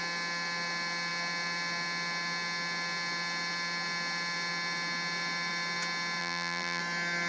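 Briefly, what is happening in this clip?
Small electric motor running steadily in a homemade PVC-pipe foam-ball machine: a constant buzzing hum.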